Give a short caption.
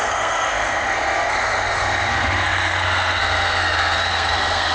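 A 1/14-scale RC hydraulic wheel loader working.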